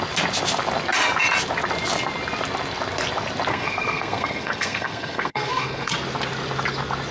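Water at a rolling boil in a large metal pot with a slab of pork belly in it, bubbling steadily, with sharp clinks of a metal utensil against the pot and bowl as the pork is lifted out.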